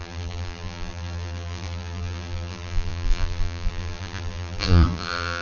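A few faint computer mouse clicks over a steady low electrical hum, with a brief louder thump and rush of noise about five seconds in.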